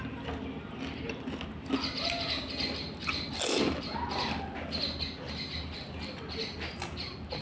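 Close-up eating sounds of pani puri: small crackles as a crisp puri shell is broken open and filled, then a loud crunchy bite about three and a half seconds in as a whole filled puri goes into the mouth, followed by chewing and wet mouth sounds.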